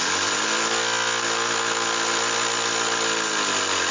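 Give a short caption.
Small brass twin-cylinder single-acting model steam engine running at high speed on wet steam: a fast, even whirr with steam hissing from the loose piston-valve gland.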